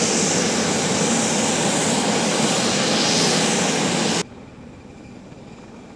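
CV-22 Osprey tilt-rotor engines running on the ramp: a loud, steady turbine noise with a high whine over it. About four seconds in it cuts off abruptly, leaving a much fainter, more distant aircraft noise.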